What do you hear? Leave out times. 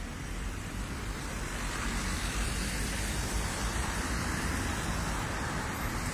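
Road traffic around a city roundabout: cars and taxis driving past with engine and tyre noise, swelling and fading as each vehicle goes by.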